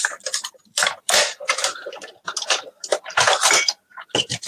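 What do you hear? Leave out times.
Hand-cranked die-cutting machine being turned, its plates and die passing through the rollers: a quick, irregular run of clicks and rattles.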